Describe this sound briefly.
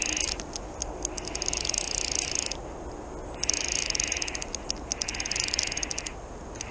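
Fly reel's click-and-pawl ratchet buzzing in about six bursts of rapid clicks with short pauses between, as the reel is wound to bring in line on a hooked fish.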